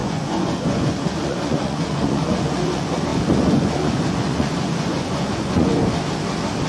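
Steady low rumble of a steamboat under way, with water wash along the hull, echoing as the boat passes under a brick bridge arch.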